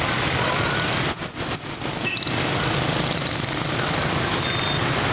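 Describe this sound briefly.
Heavy motorbike and scooter traffic passing close by, a steady loud mass of small engines running, with cars among them.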